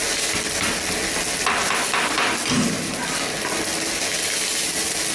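Food sizzling as it fries in pans on the stove, with a short run of metal utensil clatters against the pans about two seconds in.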